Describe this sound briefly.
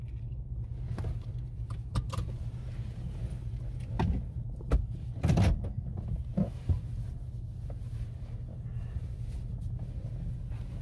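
Car engine idling, heard from inside the cabin as a steady low hum, with a few clicks and knocks of things being handled.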